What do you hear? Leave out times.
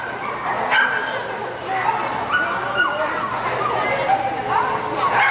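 Shetland sheepdog barking and yipping in short, high calls over and over as it runs.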